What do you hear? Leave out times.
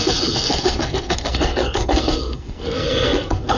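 Flat paintbrush dabbing and scraping AK Interactive Muddy Ground texture paste onto a model base. It makes a fast run of faint scratchy ticks.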